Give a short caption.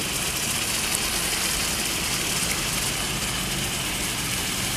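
A paste of blended shallots, garlic and fresh turmeric with dried shrimp sizzling steadily as it fries in hot oil in a wok, stirred with a wooden spatula.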